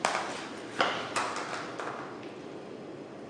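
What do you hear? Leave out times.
Metal spoon scraping and knocking against a disposable aluminium foil pan while scooping baked apple cobbler.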